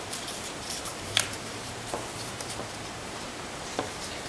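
Soft rustling and light crinkling of double-sided paper as petal edges are rolled around a bamboo skewer, with a couple of small sharp clicks, one about a second in and one near the end.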